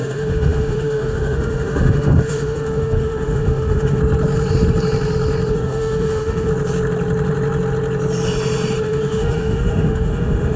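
Golfstream (Parsun) T8 BM 8 hp two-stroke outboard motor running steadily at low break-in throttle, with water splashing against the boat. A brief thump comes about two seconds in.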